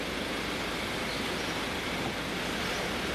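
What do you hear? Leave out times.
Steady city traffic noise, an even rumble with no single vehicle standing out.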